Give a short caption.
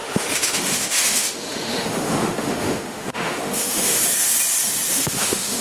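Butterflied leg of lamb sizzling steadily as it sears, fat side down, on the grate of a Weber gas grill running at full heat.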